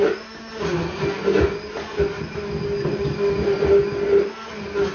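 Electric stick blender running in a glass jug, blending ice cream with milk: a steady motor whine whose loudness wavers, with short clicks from the blade working through the thick mix.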